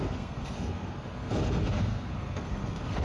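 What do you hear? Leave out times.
Front-loading garbage truck working a pickup: its diesel engine running and revving.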